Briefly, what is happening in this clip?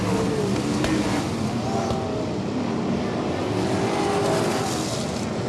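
Several 360 wingless sprint cars' V8 engines racing on a dirt oval, overlapping engine notes rising and falling as the cars come through the turns and down the straights.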